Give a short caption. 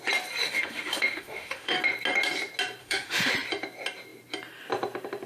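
A metal spoon clinking and scraping in a small nonstick saucepan of rice, in quick irregular taps as a toddler stirs and scoops.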